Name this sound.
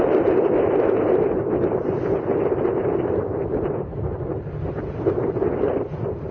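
boat engine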